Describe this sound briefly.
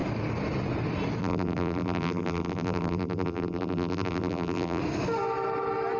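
Pakistan Railways ZCU-20 diesel-electric locomotive hauling an express passenger train, approaching and running past with a loud, steady rumble of engine and wheels.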